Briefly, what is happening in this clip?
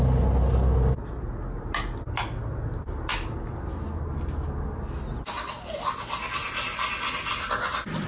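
Morning bathroom-routine sounds.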